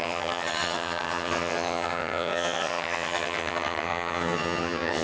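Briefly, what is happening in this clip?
Busy indoor badminton hall: people talking and calling across the courts, with repeated sharp racket strikes on shuttlecocks echoing in the large hall.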